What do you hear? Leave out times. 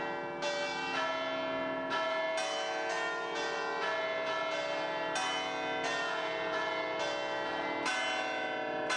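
Eight tower bells cast by Pasquale Mazzola in 1879 and tuned as a ring in C, struck in quick succession to play a tune.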